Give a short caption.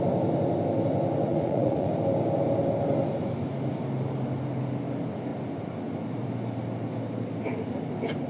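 ALSA bus engine running as the bus drives along.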